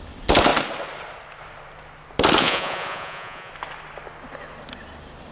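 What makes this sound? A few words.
rifle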